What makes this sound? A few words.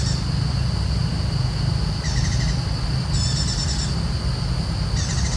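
bird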